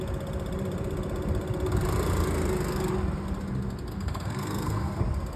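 A small engine idling steadily with a low hum, with a louder rush of noise about one and a half to two and a half seconds in.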